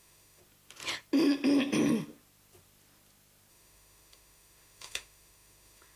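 A woman clears her throat into a lectern microphone: a short sound about half a second in, then a louder rough one. Later there is a single light click.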